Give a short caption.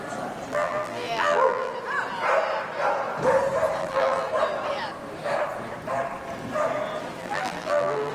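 A dog barking and yipping repeatedly, with people talking in the background.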